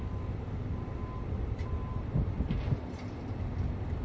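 Steady low rumble of a ferry's engines running under way.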